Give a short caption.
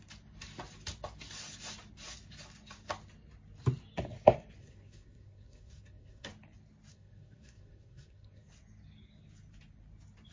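Hands mixing and rubbing glutinous-rice flour dough in a plastic bowl.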